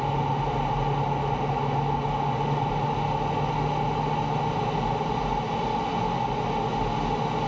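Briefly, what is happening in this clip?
T-45 Goshawk jet trainer in flight, its single Adour turbofan and the airflow making a loud, steady noise.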